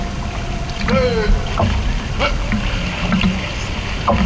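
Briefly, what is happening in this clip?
Pool water lapping and splashing against a camera held at the water's surface.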